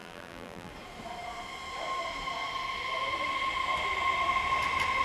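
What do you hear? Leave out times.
A Fukuoka City Subway 2000N series train pulling away from a station: the traction motors give off a whine made of several tones that slowly rise in pitch as it accelerates.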